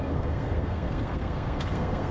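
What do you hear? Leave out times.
Steady wind and tyre noise on a camera mounted on a racing bicycle climbing among other riders.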